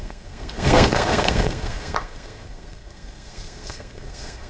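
A short rustling handling noise, about a second long, as hands shift their grip on the wooden model hull, followed by a single sharp click.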